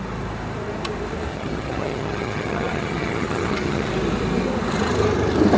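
Hot water is poured from a small metal cup onto a car battery's carbon-crusted terminals and they are scrubbed, over a steady background rumble and hiss. A couple of light clicks come about a second in and near the end.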